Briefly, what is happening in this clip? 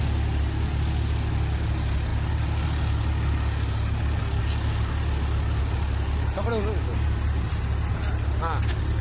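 Small tractor's diesel engine running steadily under load as it tows a trailer through deep floodwater, a continuous low rumble.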